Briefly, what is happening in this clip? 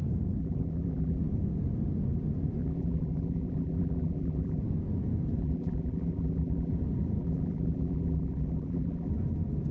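Cabin noise inside an Airbus airliner climbing just after takeoff: the jet engines and rushing air make a steady, deep, unbroken rumble, heard from a window seat over the wing.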